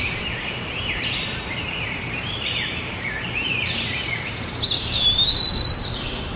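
Woodland birdsong: quick, varied chirping phrases from songbirds, with a louder, clear whistled note held for about a second near the end.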